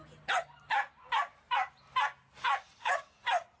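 A dog barking in an even run of about nine short, sharp barks, a little over two a second, starting about half a second in.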